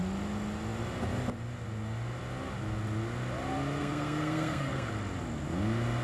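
Off-road 4x4 engine revving, its pitch rising and falling as the throttle is worked, dropping sharply about five and a half seconds in and then climbing again.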